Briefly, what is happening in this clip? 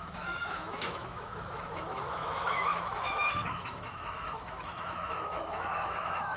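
A large flock of white laying hens clucking and calling all at once, a continuous overlapping din.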